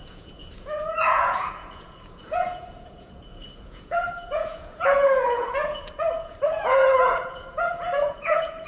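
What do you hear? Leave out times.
A pack of beagles baying on a rabbit's trail: many short, overlapping barks from several dogs, coming in quick runs.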